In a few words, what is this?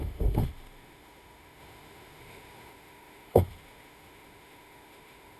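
kayak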